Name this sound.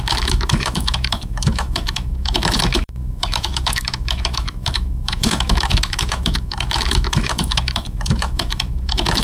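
keyboard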